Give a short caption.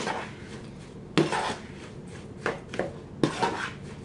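Metal spoon stirring and folding snow ice cream in a plastic mixing bowl.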